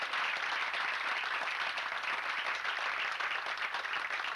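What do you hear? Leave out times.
Audience clapping.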